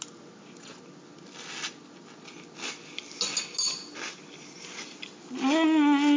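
A mouthful of crunchy ring cereal in milk being eaten from a metal spoon: a few sharp clicks about halfway through. Then a hummed "mmm" of enjoyment, held for about a second near the end.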